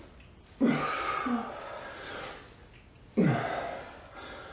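Heavy effort exhalations with a short voiced grunt, twice, about two and a half seconds apart, each pitched note dropping and trailing off into breath. This is a person breathing hard through repetitions of a sumo squat.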